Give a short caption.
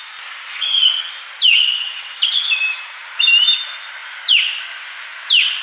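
Osprey calling.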